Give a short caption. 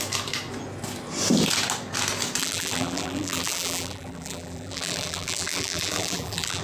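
Small paper sachet of vanillin being handled and torn open.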